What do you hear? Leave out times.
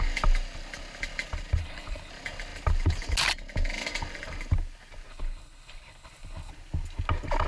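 Enduro dirt bike riding rough forest singletrack at low speed.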